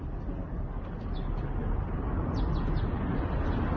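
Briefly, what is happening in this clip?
Small birds chirping outdoors.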